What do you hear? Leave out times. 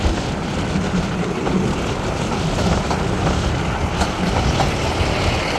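Moving diesel-hauled train heard from a coach window.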